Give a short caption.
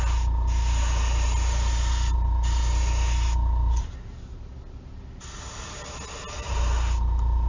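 Airbrush spraying paint at low pressure, about 10 to 12 psi.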